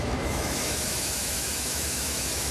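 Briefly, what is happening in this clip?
Coaster commuter train heard from inside its leading cab car.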